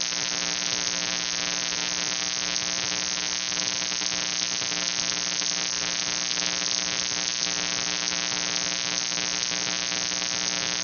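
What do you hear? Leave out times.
Steady electrical hum with a buzz of many evenly spaced overtones and a high hiss, unchanging in level.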